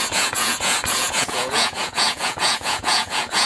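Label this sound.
air pump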